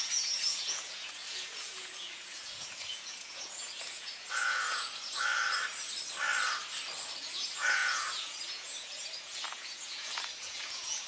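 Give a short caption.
Birds calling outdoors.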